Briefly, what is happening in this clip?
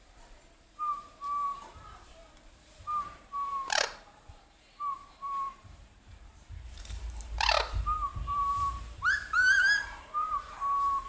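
Alexandrine parakeet calling.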